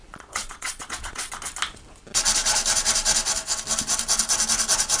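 Stiff brush scrubbing the underside of a printed circuit board at a freshly soldered joint: a few separate scratchy strokes at first, then, a little over two seconds in, fast steady back-and-forth scrubbing, louder.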